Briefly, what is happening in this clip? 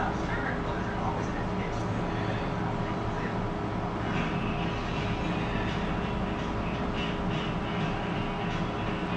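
Steady whir and hum of a running shop fan.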